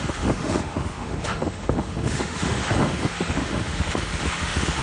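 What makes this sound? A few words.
jeep engine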